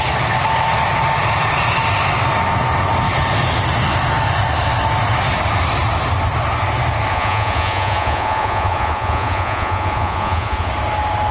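Fixed-wing aircraft engines running loud and steady with a deep rumble and a high steady whine, easing slightly near the end.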